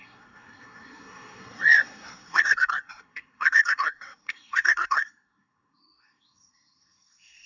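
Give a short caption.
Young white-rumped shama, just moulted out of its speckled juvenile plumage, singing three loud bursts of rapid, repeated high notes, with soft calls between them.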